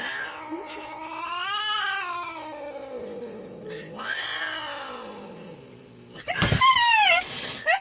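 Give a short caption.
An agitated cat yowling as it is handled: two long, drawn-out growling yowls that rise and fall in pitch.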